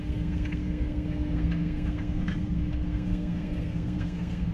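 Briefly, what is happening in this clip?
Cable car running: a steady low rumble and hum.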